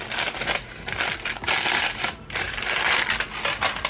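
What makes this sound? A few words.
paper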